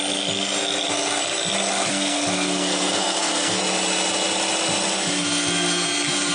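Electric hand mixer running steadily, its twin metal beaters creaming softened butter in a glass bowl as beaten egg is added.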